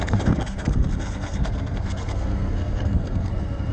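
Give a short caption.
Honda X-ADV scooter's engine running steadily on the move, with rumble and crackle from the tyres on a gravel track and wind on the microphone.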